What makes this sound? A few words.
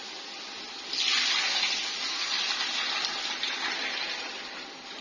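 pouring batter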